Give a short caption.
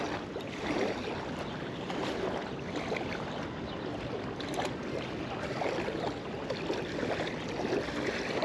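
Small waves lapping and splashing at the edge of a sandy riverbank, a steady watery wash with many small splashes.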